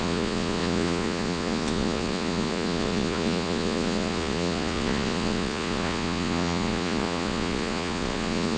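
Steady hum of a running electric fan motor: a low, even drone with fainter overtones above it over a background hiss.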